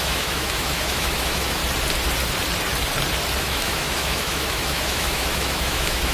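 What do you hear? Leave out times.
Steady rain falling on a surface, an even, unbroken hiss.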